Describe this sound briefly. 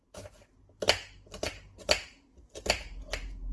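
Kitchen knife chopping an onion finely.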